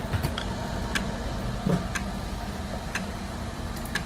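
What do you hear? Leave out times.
A bare 3.5-inch floppy drive on a Sinclair QL formatting a disk.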